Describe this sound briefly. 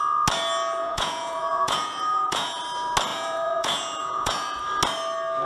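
A string of gunshots at steel targets, each hit ringing out as a metallic clang.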